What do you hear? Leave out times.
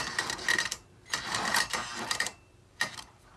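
Pre-war Lionel 1688E Torpedo toy train locomotive's electric motor buzzing and its wheels rattling on the track in short stop-start spurts, about a dozen, cutting out between them: the locomotive is not picking up steady power, a bad electrical connection.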